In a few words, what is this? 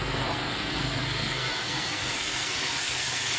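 spray jet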